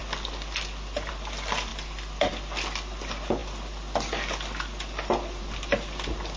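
Wooden spoon stirring a pot of soup with chunks of goat meat, the spoon knocking and scraping irregularly against the pot, loudest about two and five seconds in and again near the end.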